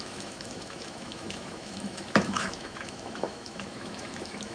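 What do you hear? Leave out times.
Wooden spoon stirring and folding a thick bean stew in a large metal pan: soft wet squelching with an occasional knock of the spoon on the pan.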